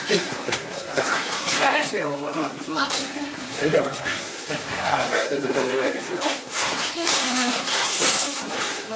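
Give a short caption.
Indistinct voices talking throughout, with scattered knocks and clicks.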